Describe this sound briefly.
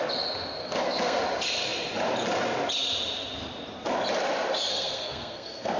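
A racketball rally on a squash court: the rubber ball is struck by the rackets and rebounds off the walls and wooden floor, with sharp echoing knocks.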